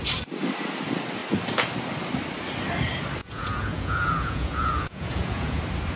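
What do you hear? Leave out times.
Steady outdoor background hiss broken by a few abrupt cuts.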